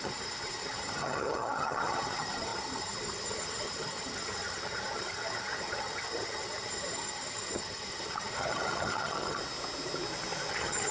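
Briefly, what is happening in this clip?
Scuba regulator exhaust bubbles gurgling out in about four separate bursts, a diver's breathing, over a steady underwater hiss.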